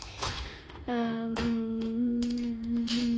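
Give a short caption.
Fingernails and fingers clicking and picking at a small plastic toy carrier in irregular taps while trying to get it open.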